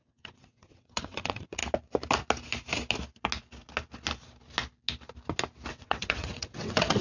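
Origami paper crinkling and crackling as it is folded and pressed into creases by hand, in quick uneven crackles that start about half a second in.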